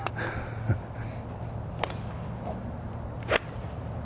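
Golf iron striking a ball off the turf, a single crisp click about three and a half seconds in, with a couple of fainter clicks earlier.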